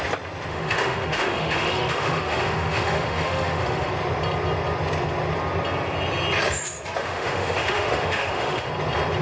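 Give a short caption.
Heavy demolition machinery at work: a diesel engine running with a steady low drone, under frequent metallic knocks and clanks.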